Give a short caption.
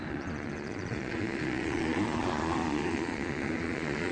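Road traffic passing by, with cars swelling past one after another over a steady rumble.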